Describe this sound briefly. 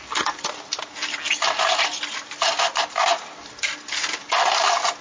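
Plastic 17-ounce water bottles crinkling, clattering and knocking against one another and the wire basket as they are packed into an ARB 50-quart fridge: an irregular run of crackles and clunks.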